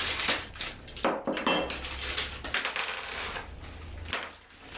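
A clear plastic parts bag crinkling and rustling as it is handled, with irregular light clicks and clinks of small hard parts.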